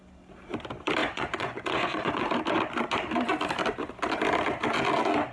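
Thin plastic packaging crinkling and crackling as it is pulled away by hand, a dense run of rapid small clicks starting about half a second in.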